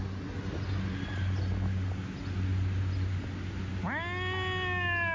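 Grey-and-white domestic cat giving one long, drawn-out meow near the end, rising quickly and then slowly falling in pitch. A steady low hum runs underneath.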